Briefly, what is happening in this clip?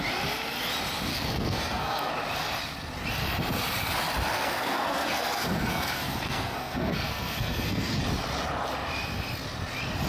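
Acme Trooper 3S electric radio-controlled truck driving on a dirt track, its motor whining and its tyres scrabbling over loose ground, rising and falling with the throttle.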